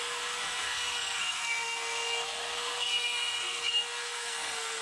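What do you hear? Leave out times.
Electric die grinder with a Saburrtooth carbide flame burr grinding wood: a steady motor whine over a rasping grind, the pitch dipping briefly several times as the burr bites into the wood.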